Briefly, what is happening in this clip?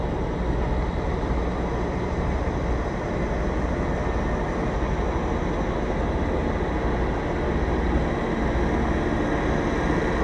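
Semi truck's diesel engine running steadily at low revs as the tractor-trailer creeps backward, a constant low rumble that grows slightly louder over the stretch.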